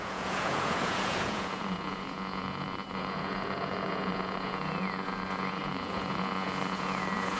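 Ocean surf washing, with a low steady hum under it and a thin high tone that slides down and back up twice; it all grows louder near the end.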